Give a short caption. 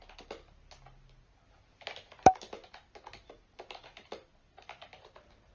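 Typing on a Mofii Candy wireless keyboard with round typewriter-style keycaps.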